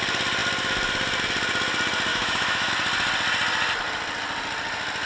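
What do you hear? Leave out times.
Single-cylinder diesel engines of two-wheel walking tractors running under load while pulling trailers of rice sacks through deep mud. The sound is steady throughout, but its pitch and loudness change abruptly a few times.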